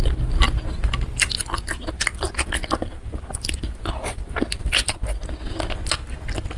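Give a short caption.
Close-miked eating of spicy noodle soup with meatballs and chicken feet: steady chewing and biting, broken by frequent sharp, irregular crunchy clicks.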